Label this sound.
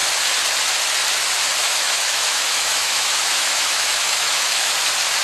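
hiss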